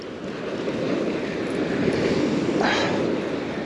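Small surf waves breaking and washing up a sandy beach, a steady rushing wash that swells and eases over a few seconds.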